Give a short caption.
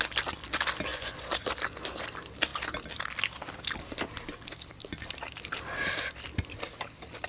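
Close-miked chewing and biting of fatty pork adobo and rice eaten by hand, with many short mouth clicks and crunches scattered throughout over a faint low room hum.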